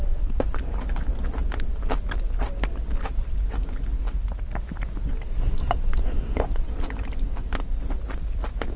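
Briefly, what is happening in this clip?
A person chewing and eating spoonfuls of soft mapo tofu, picked up close by a clip-on microphone: a steady run of small mouth clicks and chewing noises.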